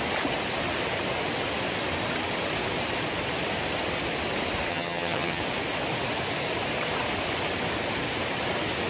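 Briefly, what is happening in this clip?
Mountain stream water rushing steadily over rocks.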